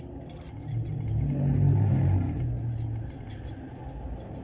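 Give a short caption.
Street traffic passing close by.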